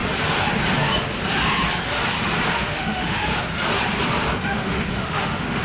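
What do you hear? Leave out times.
Freight train of covered goods wagons rolling past close by: a steady, continuous noise of wheels running on the rails, with faint clattering.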